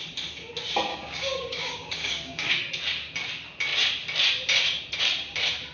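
Chillies being ground by hand with a pestle in a mortar: rhythmic scraping strokes, about three a second.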